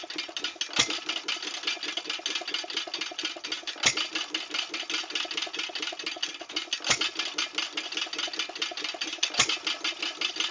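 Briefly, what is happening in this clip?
1916 Fairbanks Morse 1.5 hp headless hit-and-miss stationary engine running.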